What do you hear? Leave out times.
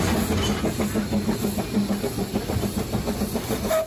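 Narrow-gauge steam locomotive heard from its own footplate, running slowly.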